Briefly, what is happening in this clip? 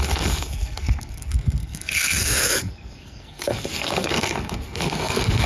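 Plastic birdseed bag crinkling and rustling as black sunflower seeds are poured and patter into the metal-lined tray of a wooden hopper bird feeder, with scattered clicks of handling.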